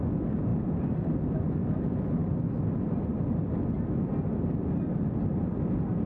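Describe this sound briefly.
Airbus A320 cabin noise on the takeoff roll: the jet engines running at high thrust, a loud, steady noise heard inside the cabin over the wing.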